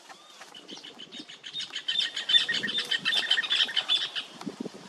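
A wild bird calling in a rapid chattering run of short, high notes for about two and a half seconds, starting near the middle, after a few faint softer notes.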